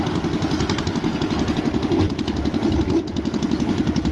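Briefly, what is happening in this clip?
Engine of a Grabagan rice harvester-thresher running steadily with a fast, even pulse.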